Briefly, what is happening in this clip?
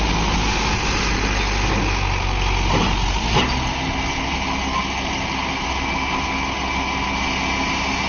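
Swaraj 843 XM tractor's three-cylinder diesel engine working under load while it pulls a loaded tipping trolley over soil, its pitch rising and falling with the throttle.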